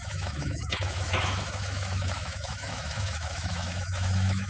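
Chopped-tomato sauce simmering in a frying pan: a steady low bubbling hiss, with a low steady hum underneath and a single click about a second in.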